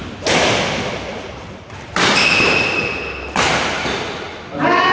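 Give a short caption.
Badminton rally.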